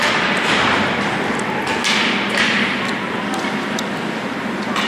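Ice hockey play in a rink: several sharp knocks and thuds of sticks and puck against the boards, over a steady murmur of crowd noise.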